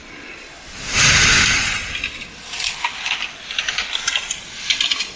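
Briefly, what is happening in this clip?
Computer keyboard keystrokes: irregular clicks as a command is typed in short runs of keys.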